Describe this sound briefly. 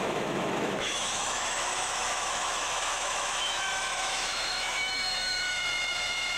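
Handheld router running with a high-pitched whine as it cuts out a surfboard's fin box through resin and fiberglass down to the foam.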